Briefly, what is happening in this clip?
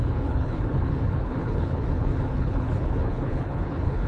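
A car being driven, its engine and tyres making a steady low rumble.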